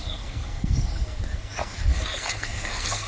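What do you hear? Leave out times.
Water splashing as a cast net is hauled and shaken in shallow water.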